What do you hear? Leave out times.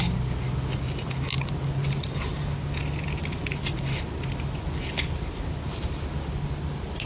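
Small orange-handled snips cutting out a paper image: scattered, irregular sharp snips with pauses between them, over a faint steady low hum.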